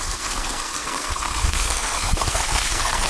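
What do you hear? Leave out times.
Water from a solar pump gushing out of a white PVC outlet pipe and splashing onto wet ground.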